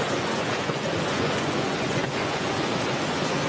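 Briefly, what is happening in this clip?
Tsunami floodwater rushing.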